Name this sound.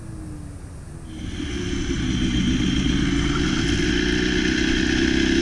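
motorcycle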